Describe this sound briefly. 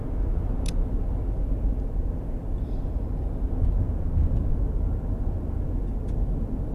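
Steady low rumble of a moving van's engine and tyres at highway speed, heard inside the cab.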